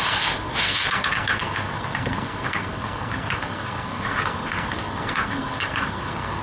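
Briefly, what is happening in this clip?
Hands handling a model live-steam locomotive and its track.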